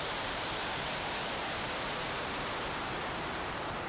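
A model rocket launching and climbing, heard through a small 808 keychain camera mounted on its body. The motor's thrust and the air rushing past the camera make a loud, steady rushing noise.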